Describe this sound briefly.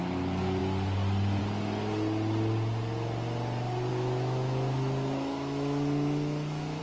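Lamborghini Huracán Performante 5.2-litre V10 running on a chassis dyno, its pitch climbing slowly and steadily through one long pull.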